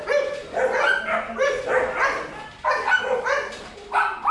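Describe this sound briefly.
Several kennelled dogs, German Shepherds among them, barking over one another in a rapid, nearly unbroken run of barks.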